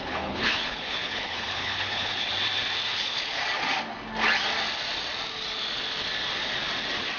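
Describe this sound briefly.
A 1/10-scale RC 6x6 truck driving across carpet: its Novak Goat brushless crawler motor and gear drivetrain give a steady whir. The whir drops out briefly a few times, and there are several sharp knocks.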